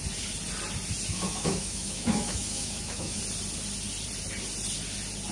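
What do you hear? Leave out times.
Siemens electric oven running while baking: a steady fan-like hiss with a low hum.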